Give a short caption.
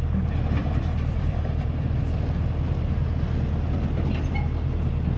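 Diesel work truck's engine running steadily at low speed while towing a gooseneck trailer loaded with culvert pipe, with a few sharp knocks.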